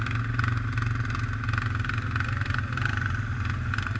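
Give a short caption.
Single-cylinder Suzuki ATV engines running at low throttle as the quads wade through deep water on a trail, the revs rising and falling, with water sloshing and splashing around the wheels.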